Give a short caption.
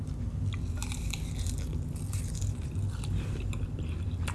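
A person chewing a mouthful of watermelon and spinach salad, with wet, crunching bites and many small irregular clicks over a steady low hum.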